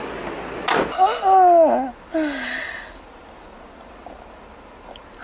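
A pickup truck's rear cab door slammed shut once, about half a second in, followed by two short sounds falling in pitch.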